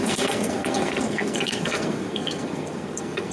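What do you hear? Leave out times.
Leftover cooking water dripping and trickling out of a lidded bowl of microwaved rice into a sink, with light clicks of the bowl and lid.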